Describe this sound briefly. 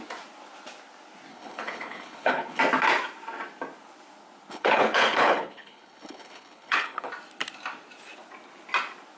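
Metal parts and tools being handled on a workbench while a benchtop band saw is assembled: scattered clinks and knocks.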